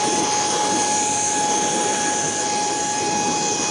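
Ryobi handheld cordless blower running at a steady speed: a constant high motor whine over a rush of air, blowing rinse water out of a car's grille and tight gaps.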